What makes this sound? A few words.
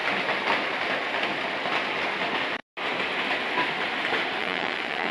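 waterfall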